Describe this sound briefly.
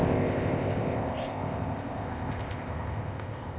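Traffic noise from a vehicle passing by.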